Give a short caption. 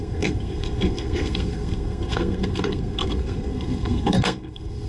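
Small clicks and taps of a water heater gas control valve being handled and fitted by hand, its plastic and metal parts knocking lightly, over a low steady hum.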